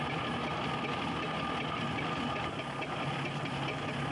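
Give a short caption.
Steam traction engine working its winch to haul a felled tree trunk on steel wire rope: a steady mechanical clatter with rapid, even beats.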